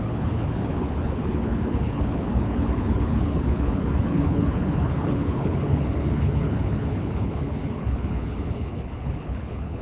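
A Kuroshio limited express electric train rolls slowly along the platform, making a steady rumble with a low hum that swells a little in the middle.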